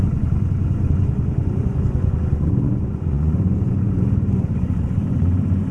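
Can-Am ATV engine running close by at low to moderate revs, a steady low rumble with a brief dip about three seconds in.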